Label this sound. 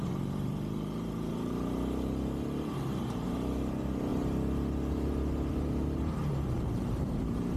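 motorcycle engine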